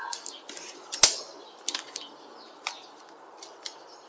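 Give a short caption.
Thin branches cracking and snapping as they are cut and broken: an irregular run of sharp cracks and clicks.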